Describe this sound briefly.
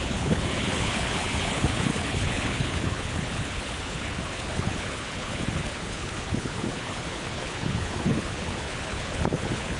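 Sea waves washing over a concrete breakwater ledge and breaking against its boulders, a continuous surf hiss that swells and eases, with wind buffeting the microphone underneath.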